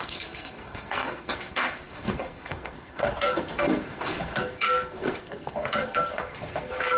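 Kitchen utensils clinking and knocking against metal pots and pans, a string of irregular light knocks, several ringing briefly.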